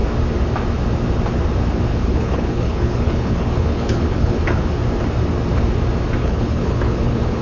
W York St, Savannah, GA, USA - In Front of a Basement
This was a recording of an outdoor sitting area outside of a basement in Savanna, GA. This was a (nearly) 200-year-old house, complete with multiple stories and a basement. I don't exactly remember, but I believe the house number was 311 (I could be mistaken). The owners of this house regularly rent it out to people staying temporarily, and I was here for a family event on two 98-degree days in spring. The specific place where this was captured was also filled with various pieces of large, noisy outdoor equipment, mostly AC vents. This recording captured the general soundscape of the area, which included some typical urban sounds, some scattered noises in the background, and, of course, the aforementioned fans. The door also opened multiple times (thankfully people were quiet!), and towards the end of the recording you can hear a couple of children and an adult trying to get my attention from the nearby overhead balcony.
26 May 2019